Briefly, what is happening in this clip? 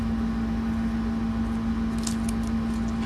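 A steady low electrical hum with faint room noise.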